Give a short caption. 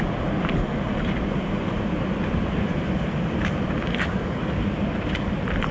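Steady outdoor city ambience: traffic noise with people's voices in the background, and a few faint scattered ticks.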